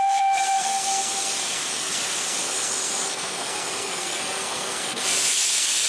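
Steam locomotive whistle sounding one steady note, loud for about a second and then fainter for several seconds. About four and a half seconds in, a steady hiss of escaping steam rises and carries on.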